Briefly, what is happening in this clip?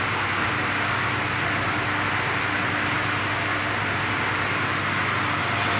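Motor-driven stainless-steel sugar-coating pan running, a steady hum under a constant hiss as the nakul dana sugar balls tumble inside.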